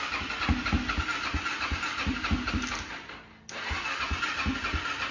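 ATV engine just catching and running roughly, firing in irregular, uneven pops, after its clogged fuel filter and dirty gas tank were cleaned out. The sound dips briefly about three and a half seconds in, then picks up again.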